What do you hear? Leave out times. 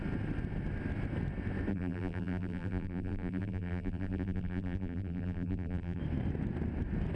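Can-Am Commander 1000 side-by-side's V-twin engine running steadily at cruising speed, heard from the cab, with gravel road noise and wind buffeting the microphone.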